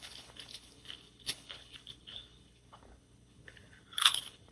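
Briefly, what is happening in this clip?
A person biting and chewing crunchy food close to the microphone: irregular sharp crunches with smaller wet mouth clicks in between. It opens with a brief moment of chickens clucking before a cut.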